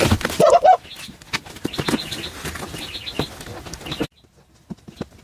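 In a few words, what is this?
digging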